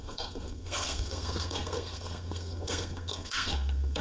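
Allen key and steel bolts clicking and scraping as the bolts are threaded into a motorcycle's rear frame mounts: a scattered string of light metal ticks and clinks over a low steady hum.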